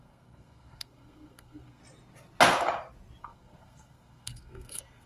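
Small stationery items being set into the compartments of a plastic organizer tray: light clicks and taps of plastic on plastic, with one louder half-second rattle about two and a half seconds in and a few more knocks near the end.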